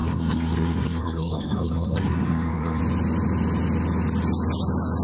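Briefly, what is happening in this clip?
Steady drone of a light aircraft's piston engine and propeller in flight, heard from inside the cockpit, with a hiss over it.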